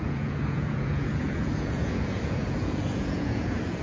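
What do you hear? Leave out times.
Highway traffic passing close by.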